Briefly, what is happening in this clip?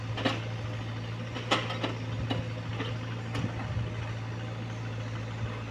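Komatsu PC75UU mini excavator's diesel engine running steadily while digging, with a series of sharp knocks and clanks from the bucket and arm working the clay bank.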